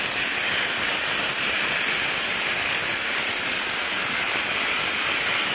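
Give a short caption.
Steam locomotive 03 1010 (DR class 03.10) standing with steam blowing out low around its cylinders.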